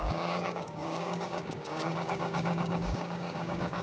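Diesel pickup truck's engine held at high revs while its wheels spin in soft beach sand as the truck struggles to pull free.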